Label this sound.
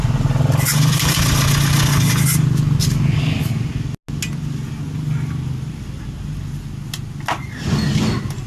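scooter starter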